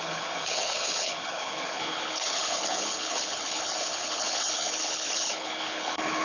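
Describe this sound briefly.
Cut sheet-steel plates being shifted and fitted by hand on a steel workbench: short scrapes and clanks of metal on metal, over a steady hum.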